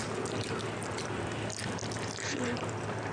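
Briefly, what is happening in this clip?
Close-miked eating sounds of a person eating rice and dal by hand: chewing and lip smacks, with scattered sharp clicks over a faint steady hiss.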